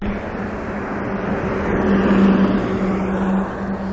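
Street traffic: a motor vehicle's engine hum, one steady low tone over a wash of road noise, growing louder to a peak around the middle and then easing off as it passes.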